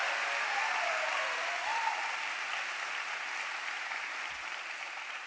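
Audience applauding, dying away gradually.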